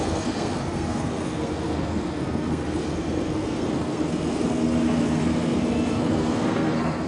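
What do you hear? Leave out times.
Helicopter running nearby.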